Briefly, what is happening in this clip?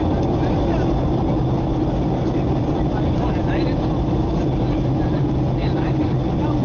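Steady cabin noise of a Boeing 757-200 in descent, heard from a window seat over the wing: the engines and the air rushing past make an even, unchanging roar, with a faint steady high whine above it.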